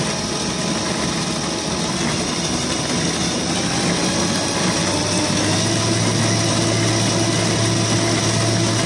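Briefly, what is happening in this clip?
Lego Technic motor driving a model twin-cam engine through a plastic eight-speed gearbox to a wheel: a whir of motor whine and gear clatter.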